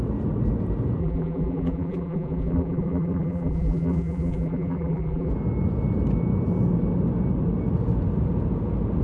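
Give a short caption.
Steady road and engine noise of a car driving along: an even low rumble, with a faint thin whistle that slowly rises in pitch and a few light ticks.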